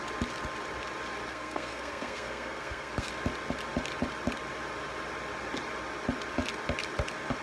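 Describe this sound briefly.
Green plastic bowl being tapped against the rim of a steel cooking pot to knock soaked rice out into the broth.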